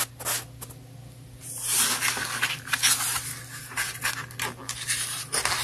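Paper pages of a hardcover picture book being handled and turned: a few light taps, then paper rustling and sliding from about one and a half seconds in.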